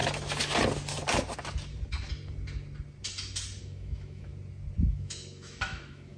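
Paper instruction sheets being handled and their pages turned, rustling in a few short bursts, over a faint low hum.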